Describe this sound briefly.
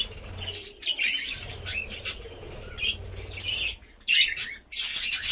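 A flock of budgerigars chattering and chirping constantly, with several loud bursts of wing flapping.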